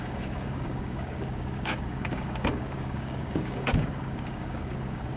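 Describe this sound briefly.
Outboard motor running steadily with a low hum.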